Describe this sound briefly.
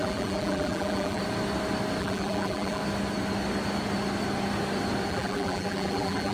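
Vishal 435 combine harvester running steadily while cutting wheat: a constant engine drone over the clatter of its working machinery, with a thin high whine.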